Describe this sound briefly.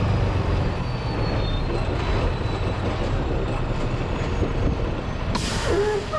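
Semi-truck running, heard from inside the cab: a steady low engine and road rumble.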